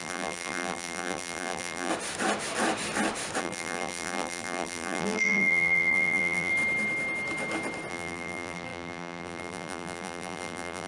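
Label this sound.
pencil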